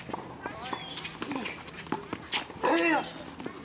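Tennis rally on a hard court: scattered sharp knocks of racket strings hitting the ball and shoes on the court. A loud voice calls out about three seconds in.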